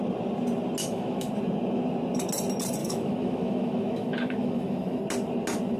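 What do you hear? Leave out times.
Hand hammer striking a steel bar on an anvil.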